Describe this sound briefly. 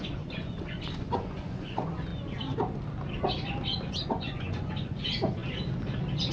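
Desi hens and their chicks clucking and chirping softly while they feed, with many short calls scattered throughout.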